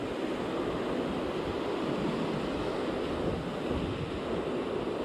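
Ocean surf: small waves breaking and whitewash washing up the sand in a steady rush, with wind buffeting the microphone.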